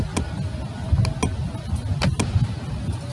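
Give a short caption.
Computer mouse clicking: a string of sharp, irregularly spaced clicks.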